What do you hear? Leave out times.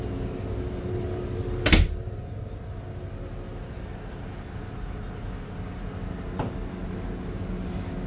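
A steady mechanical hum with a low rumble and a few held tones.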